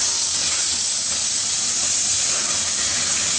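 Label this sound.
freight train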